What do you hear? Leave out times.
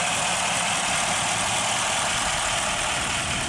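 1932 Marmon Sixteen's 8.1-litre aluminium sixteen-cylinder engine idling steadily.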